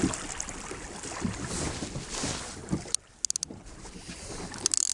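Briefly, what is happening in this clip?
Choppy sea lapping and slapping against the hull of a small wooden boat as it rocks, with uneven knocks and thuds and wind on the microphone.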